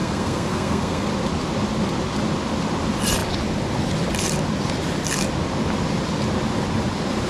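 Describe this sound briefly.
Steady rush of a small mountain creek running over rocks and small cascades.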